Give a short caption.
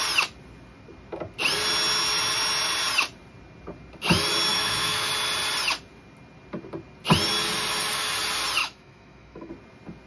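Cordless drill/driver backing out the screws that hold the drivers in a PA speaker cabinet.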